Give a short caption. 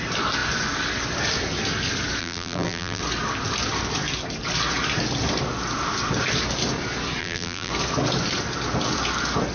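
Water spraying from a hand-held bath sprayer onto a wet dog's coat and splashing into the tub, a steady hiss while the shampoo is rinsed out.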